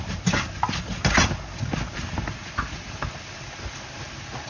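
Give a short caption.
A cooking spoon knocking and scraping against a non-stick wok as a roux and white sauce are stirred.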